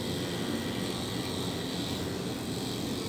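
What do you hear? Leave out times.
Electric pet grooming clippers running with a steady buzz while trimming a dog's face.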